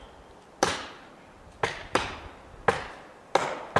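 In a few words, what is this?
wedge hammering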